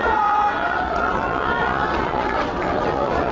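A crowd's overlapping voices: many people talking at once, with no single speaker standing out.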